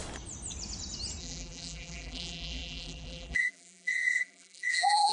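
Birds twittering in a run of quick, high, falling chirps over a faint low hum. After a brief silence come three short, evenly spaced, high-pitched cricket chirps, as night ambience. Near the end a louder sound with gliding pitches cuts in.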